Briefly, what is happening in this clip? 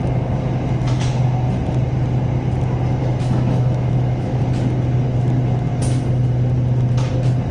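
SRT Red Line electric commuter train running between stations: a steady low hum with rumble from inside the carriage, and a few short ticks here and there.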